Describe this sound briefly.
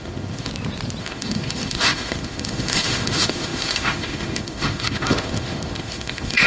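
Wood fire crackling in a metal fire bowl, with rustling steps in dry leaf litter.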